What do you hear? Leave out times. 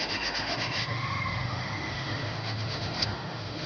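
Small needle file rasping quickly back and forth on the point and barb of a steel fishing hook. The strokes come in three long runs with short pauses between.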